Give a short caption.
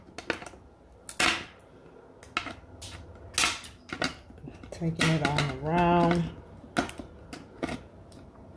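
Nippers snipping cured resin drips off the edges of a resin-coated plastic purse shell.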